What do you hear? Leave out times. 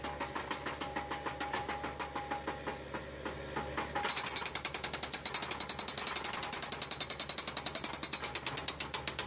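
Hydraulic breaker on a skid-steer loader hammering into concrete steps, a rapid, steady run of blows over the loader's running engine. The hammering stops briefly a few times.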